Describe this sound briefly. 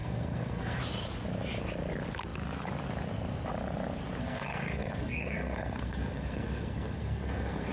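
Domestic cat purring steadily while being stroked by hand.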